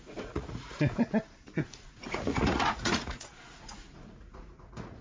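Dishes and plastic food containers knocking and rattling against each other as they are lifted out of a cardboard box. There are a few sharp knocks about a second in and a longer rattle and rustle around the middle.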